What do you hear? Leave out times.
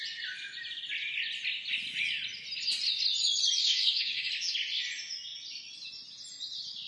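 Many birds chirping at once.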